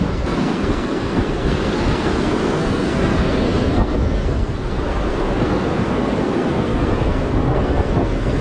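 Fast river rapids rushing over rocks in a steady, loud wash, with wind buffeting the microphone.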